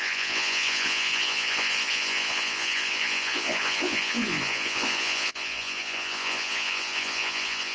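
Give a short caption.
Chicken pieces deep-frying in hot oil: a steady, dense sizzle and crackle of bubbling oil.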